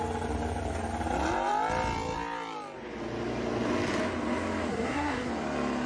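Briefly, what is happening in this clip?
MotoGP prototype race motorcycle engines running at a rough, lumpy idle and blipped on the throttle several times, each rev sweeping up and falling back.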